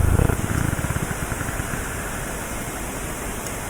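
Steady hiss from the recording's noise floor, with a brief low, pulsing rumble in the first second or so.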